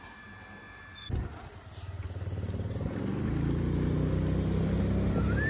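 Motor scooter engine pulling away and then running steadily under way, heard from the rider's seat, rising in level over a second or so before it settles. A thump about a second in.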